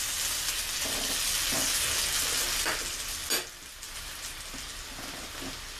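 Raw pork chops sizzling in melting butter in a nonstick frying pan, a steady hiss. Two sharp clicks come about two and a half seconds in, after which the sizzle is quieter.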